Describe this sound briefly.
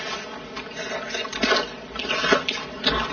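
Close-up eating sounds: wet chewing and slurping of braised chicken and greens, with a few sharp clicks of chopsticks against the bowl.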